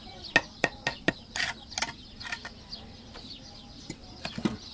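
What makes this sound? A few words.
trowel and bricks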